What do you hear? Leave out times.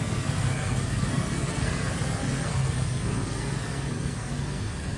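Steady low hum of an engine running.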